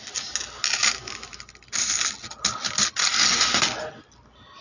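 Thin gold bangles clinking and jingling against each other as they are picked up and handled in a pile, with sharp metallic clicks and short rattling bursts that stop about four seconds in.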